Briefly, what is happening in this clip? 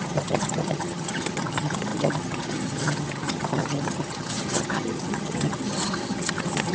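Pug mother licking and nosing her newborn puppies: a continuous run of small, irregular wet clicks and smacks, over a steady low hum.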